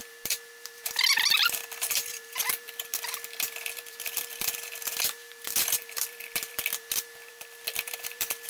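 Scattered clicks, taps and light knocks of a car door latch assembly with its plastic lock actuator and hand tools being handled on a workbench, with a short metallic rattle about a second in.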